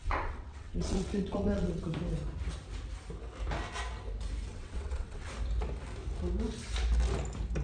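Knocks and clatter of a metal can-type stage spotlight being handled and unscrewed from its ceiling bracket, a few separate bumps spread through, with some low muttered words between them.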